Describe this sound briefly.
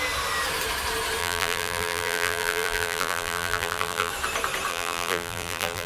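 Skil PWRCore 20V brushless cordless drill boring a 36 mm spade bit into a pine beam: steady motor whine under load with the crackle of wood being cut.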